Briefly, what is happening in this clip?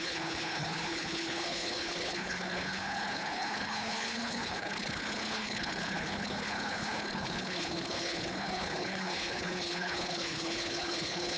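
125cc two-stroke kart engine at racing pace, loud and unbroken, its pitch rising and falling again and again as it is driven through the corners and down the straights, heard from on board the kart.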